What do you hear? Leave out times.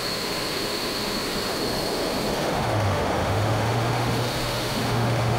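A 40-size model airplane's glow engine running in flight, heard up close with heavy wind noise.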